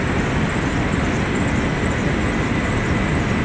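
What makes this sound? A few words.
background noise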